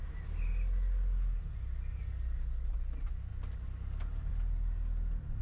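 Kia camper van's engine running as the van rolls slowly, heard inside the cab as a steady low rumble, with a few light clicks.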